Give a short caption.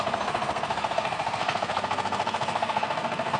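Concrete mixer drum turning with a loud, continuous rattling clatter.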